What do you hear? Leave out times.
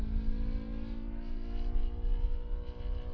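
Giant-scale Top Flite P-51 Mustang RC model, powered by a GAUI F50 turning a Mejzlik 21x10 propeller, flying past.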